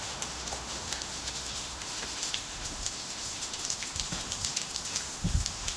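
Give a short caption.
Steady patter of rain and drips, a dense run of small ticks.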